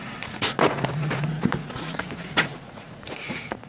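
Handling noise: scattered knocks and clicks with scuffing steps as the camera phone is moved and set in place, with one sharp click about one and a half seconds in.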